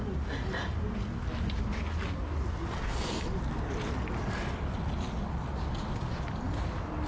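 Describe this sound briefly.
Outdoor flea-market ambience: a low murmur of people talking in the background over a steady low rumble, with scattered light clicks and knocks.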